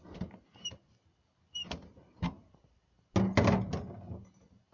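A screwdriver clicking on the screws of a small metal plate fixed to a vinyl-covered panel, with a couple of short squeaks. About three seconds in comes a louder knock followed by rubbing as the hinged panel is handled.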